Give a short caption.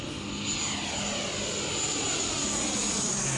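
A twin-engine turboprop military transport plane passes low overhead while descending.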